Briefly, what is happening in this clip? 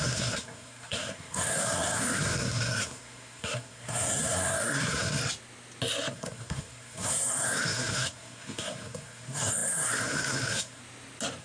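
Steel knife blade being stroked across a 300-grit diamond sharpening plate wet with soapy water.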